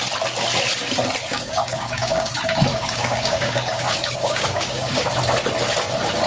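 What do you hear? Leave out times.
Soapy water sloshing and splashing in a plastic basin as clothes are scrubbed and swished by hand, with irregular small splashes throughout.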